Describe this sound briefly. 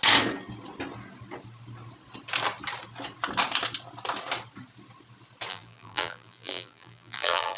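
A few sharp clicks as a gas stove burner is lit.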